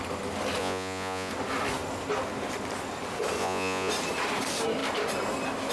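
Busy shop ambience: a steady background hum and hubbub with faint, indistinct shoppers' voices and occasional clicks and rustles. A short high tone sounds a little past halfway.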